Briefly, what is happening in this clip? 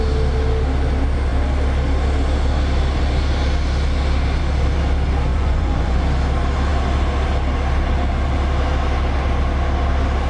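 Embraer ERJ-190AR's two GE CF34-10E turbofans running, a steady loud rumble and rushing hiss.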